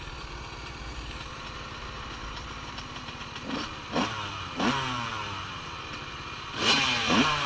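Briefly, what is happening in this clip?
Off-road vehicle engines running on a dirt trail, the revs rising and falling again and again.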